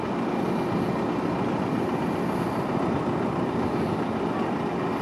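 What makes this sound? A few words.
ship engine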